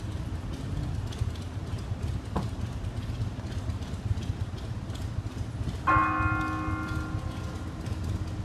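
Church bell struck once about two-thirds of the way in, its ring fading over a couple of seconds, with the fading ring of an earlier stroke at the start. A low steady rumble runs underneath.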